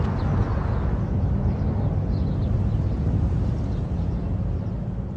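Outdoor ambience: a steady low wind rumble with faint, scattered bird chirps.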